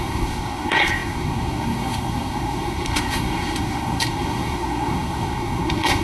Årstad, Bergen, Norway - Working in the garden